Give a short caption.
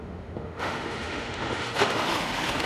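Plastic packaging crinkling and rustling as a new gearbox mount is unwrapped by hand.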